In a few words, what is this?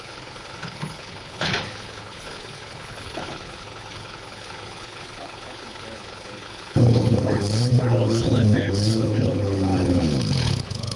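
car engine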